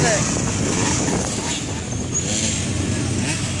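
Dirt bike and ATV engines running at low speed as the vehicles roll slowly past in a line, a steady mixed rumble.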